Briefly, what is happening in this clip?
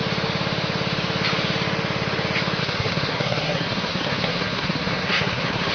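Small engine of a high-pressure 'steam' washer, converted to run on LPG from a 3 kg gas cylinder, running steadily under load while the spray lance shoots a hissing jet of water. A few brief clicks are heard.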